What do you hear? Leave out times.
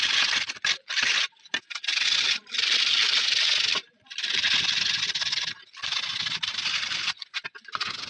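AKM rifle magazine being hand-sanded, giving a dry scraping hiss.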